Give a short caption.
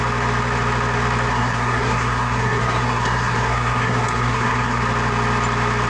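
Small electric rotary tool with a flexible-shaft handpiece running steadily at constant speed.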